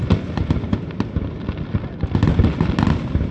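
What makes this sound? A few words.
fireworks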